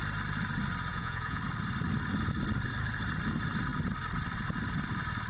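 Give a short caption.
Adventure motorcycle engine running under way with road and wind noise.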